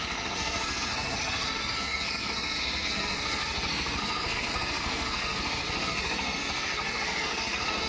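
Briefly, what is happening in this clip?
Homemade belt-driven bench circular saw running steadily while its blade rips a log lengthwise, the motor's steady drone mixed with the hiss of the blade cutting through the wood.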